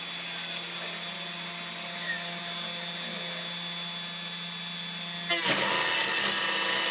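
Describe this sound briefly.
Sainsmart 3018 PROVer CNC router's spindle running a 22 mm surfacing bit across a chipboard spoilboard, a steady motor hum.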